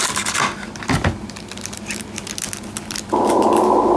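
Clicks and taps of a cardboard KeyForge deck box being opened and its deck of cards handled: several sharp clicks in the first second or so, then lighter ticks. About three seconds in, a steady low hum starts suddenly.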